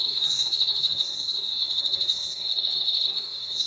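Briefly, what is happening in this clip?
A loud, steady, high-pitched insect drone with a fast pulse, carrying on without a break.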